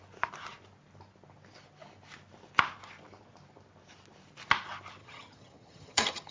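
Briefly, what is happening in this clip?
Kitchen knife cutting a bell pepper into rings on a board.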